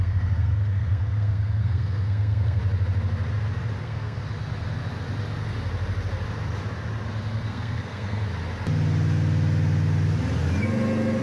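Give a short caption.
Supercharged Honda D15 four-cylinder on a chassis dyno, breathing through an unequal-length header and a Blackwidow Venom 250 muffler. The revs hold steady.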